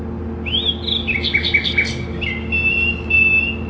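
Recorded birdsong played from a children's sound book's button speaker: a quick run of chirps stepping down in pitch, then a few clear whistled notes, starting about half a second in.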